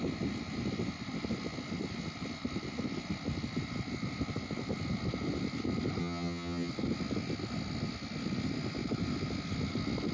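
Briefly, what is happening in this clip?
General Electric AEM08FLM1 window air conditioner running: a steady rushing of air from its blower.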